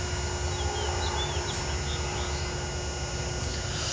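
Steady low rumble of highway traffic, with a few faint, short bird chirps between one and two seconds in.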